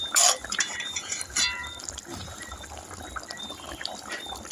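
Liquid moving in a cooking pot of fish and okra broth, with a sharp knock about half a second in and a short ringing metal clink at about a second and a half.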